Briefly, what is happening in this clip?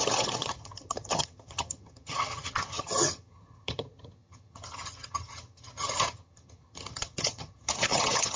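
Unboxing a cassette player: clear plastic bags crinkling and tearing while the box and polystyrene insert are handled, in irregular rustling bursts with pauses and a few sharp knocks.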